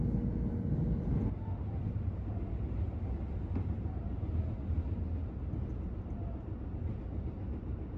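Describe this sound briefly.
Diesel train running, heard from inside the passenger car: a steady low rumble with a held hum.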